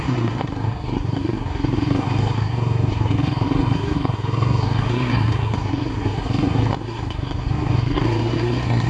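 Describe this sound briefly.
Honda FourTrax ATV engine running steadily as the quad is ridden along a trail.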